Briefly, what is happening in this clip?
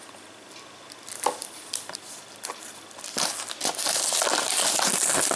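Plastic shrink-wrap on a Blu-ray case being picked at and torn open, crinkling and crackling.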